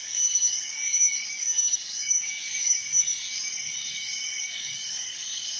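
Shrill insect chorus: several high steady tones that swell and fade in a regular pulse.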